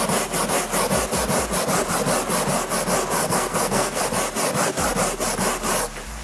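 Stiff bristle hand brush scrubbing the fabric insert of a car door panel back and forth, working loose hardened mounting foam. Rapid, even strokes that stop about five and a half seconds in.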